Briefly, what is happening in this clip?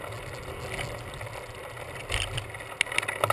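Steady rush of wind and tyre noise from a bicycle rolling along a paved trail, heard from the handlebars.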